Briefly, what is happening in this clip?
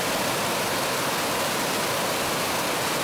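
River water rushing and churning over rocks in a fast cascade, a loud, steady roar of white water.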